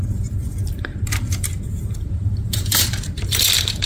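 Plastic model-kit sprues being handled and put down on a table: a few short rustles and light plastic clicks, the loudest about three and a half seconds in.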